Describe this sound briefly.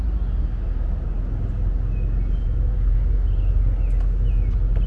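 Steady low rumble of wind and handling noise on a camera carried along a forest trail.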